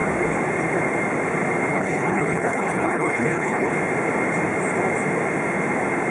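Steady jet engine and airflow noise of a Boeing 777-200 heard from inside the cabin while the airliner rolls on the ground, with a thin steady high whine running through it.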